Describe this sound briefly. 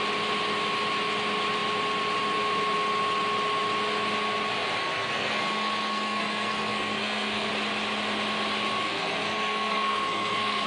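Smeal pumper's fire pump and diesel engine running under load: a steady drone with a high whine over a rushing hiss.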